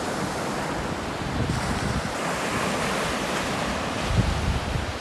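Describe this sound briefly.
Baltic Sea surf breaking and washing up a sandy beach, a steady rush of waves, with occasional gusts of wind on the microphone.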